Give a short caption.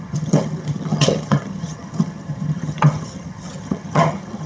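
A Norwegian Forest Cat's paws thumping and pattering on a wooden floor as it pounces and scrambles after a ribbon toy: irregular sharp knocks, some single, some in quick clusters.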